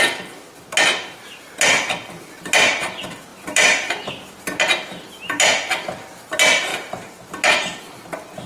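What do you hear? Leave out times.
Car's scissor jack being lowered by hand-cranking its supplied crank rod.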